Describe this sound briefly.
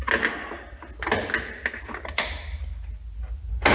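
Pliers clicking and knocking against the plastic housing of a washing machine's pressure switch while pressing for its release clip.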